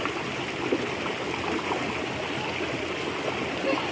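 Shallow rocky stream running steadily over stones, an even sound of flowing water.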